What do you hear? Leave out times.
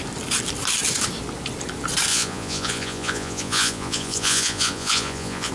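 A dog biting into and crunching a raw apple held in a hand.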